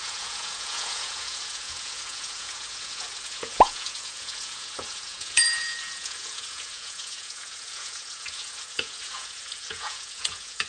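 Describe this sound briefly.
Chicken curry frying in a nonstick pan: a steady sizzle, with a wooden spatula stirring and knocking against the pan and one short ringing clink.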